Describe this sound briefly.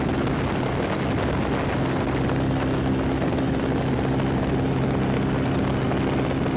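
Light aircraft's propeller engine running steadily in cruising flight, heard from inside the cabin under heavy wind noise from the open door and window.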